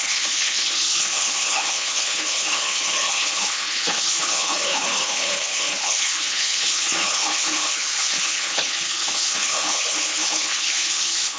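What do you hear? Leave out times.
Small angle grinder with a sanding disc running against a pine board, a steady whine over gritty rubbing, its pitch dipping whenever the disc is pressed into the wood.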